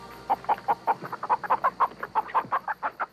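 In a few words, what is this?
chicken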